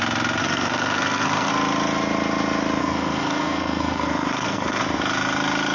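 Small diesel tractor engines running steadily, including a Kubota RT single-cylinder diesel, with a brief burst of extra noise about four and a half seconds in.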